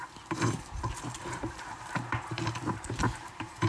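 Wooden chopsticks whisking thick crispy-fry batter in a ceramic bowl: quick, irregular taps and clicks of the sticks against the bowl, with the wet slap of the batter.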